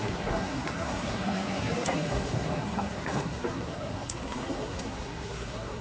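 Bicycle rolling along sidewalk paving: a steady low rumble of wind and tyre noise, with a few light clicks and rattles.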